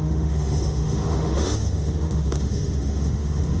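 Race cars' engines running and revving out on a gravel track, over a steady low rumble, with a short burst of rushing noise about one and a half seconds in.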